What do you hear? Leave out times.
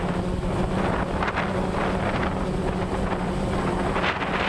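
Camera drone's motors and propellers running, heard from the onboard camera: a steady hum whose pitch wavers up and down as the drone flies.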